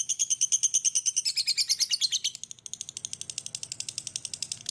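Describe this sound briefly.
A lovebird's ngekek.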